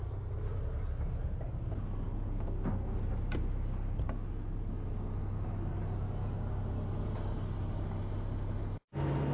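Tractor-trailer's diesel engine running with a steady low hum. A few sharp clicks sound about two and a half to four seconds in, and the sound cuts out for an instant near the end.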